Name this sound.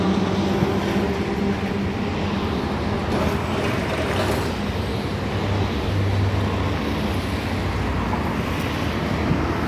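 road traffic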